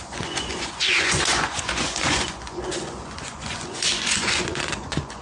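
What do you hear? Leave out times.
Paper pages of a spiral-bound scrapbook being handled and turned, rustling and crinkling in irregular bursts.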